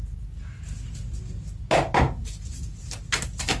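A deck of tarot cards handled on a table: two sharp taps about a quarter second apart near the middle, then faint light clicks of cards.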